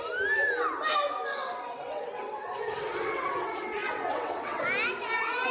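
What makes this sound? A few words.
children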